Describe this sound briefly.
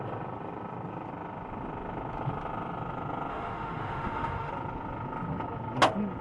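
Wooden roller coaster train climbing the lift hill: a steady rumble of the lift.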